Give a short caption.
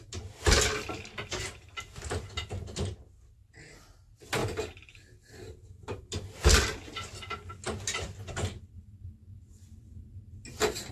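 A multi-shaft loom being worked for plain weave.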